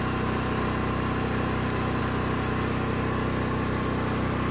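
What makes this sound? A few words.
generator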